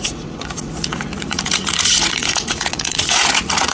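Foil wrapper of a Panini Prizm basketball card pack crinkling as it is handled and pulled open, growing louder after about a second and a half.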